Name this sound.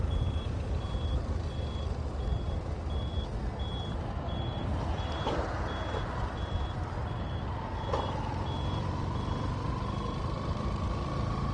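turn signal buzzer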